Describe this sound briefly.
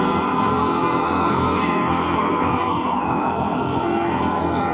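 Backpack motorized rice-seed broadcaster (blower-type seeder) with its small engine running steadily, blowing rice seed out through the discharge tube.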